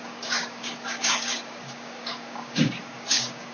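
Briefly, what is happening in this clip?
A steady faint hum with about a dozen short, soft noises scattered through it.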